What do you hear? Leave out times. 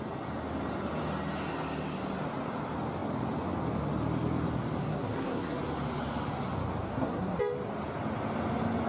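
Street traffic around a large coach bus.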